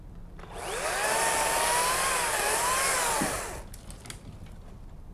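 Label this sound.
chainsaw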